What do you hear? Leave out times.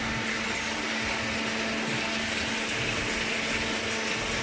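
Machinery of a waste-paper baling plant running steadily: a constant loud whirring with a steady hum.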